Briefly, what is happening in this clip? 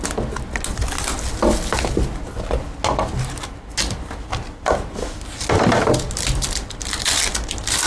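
Trading-card packs being handled and their wrappers torn open and crinkled, with a cardboard hobby box being opened and handled: a string of irregular short rips and crackles.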